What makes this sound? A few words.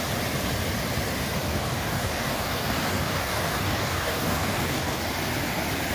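stream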